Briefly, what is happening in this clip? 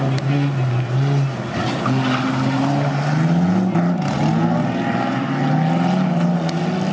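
Several dirt-track race car engines revving up and down as the cars race around the track, in three stretches broken by two sudden cuts.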